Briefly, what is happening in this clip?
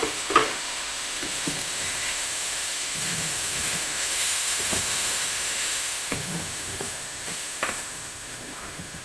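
Chicken and chillies frying in hot fat with fresh tomato purée just added, sizzling while being stirred with a spatula in a metal pot.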